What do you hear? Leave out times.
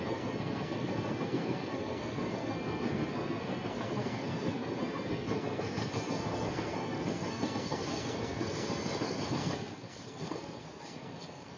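A moving passenger train's wheels running and rattling over the track, heard from an open coach doorway as a dense, steady running noise.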